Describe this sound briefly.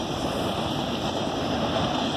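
Freight train's autorack cars rolling past, a steady rumble of steel wheels on rail.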